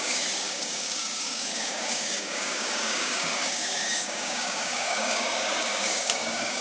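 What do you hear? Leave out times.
Parlux 2100-watt hair dryer running steadily while reverse-osmosis-filtered water pours over it from the sink tap, the fan's whir mixed with splashing water.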